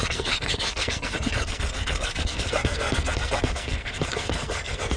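Stylus scrubbing back and forth on a drawing tablet in quick, irregular scratchy strokes as handwritten working is erased.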